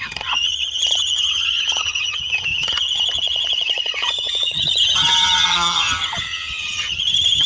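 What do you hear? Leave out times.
Laysan albatrosses' courtship dance: several drawn-out, pitched whinnying and moaning calls.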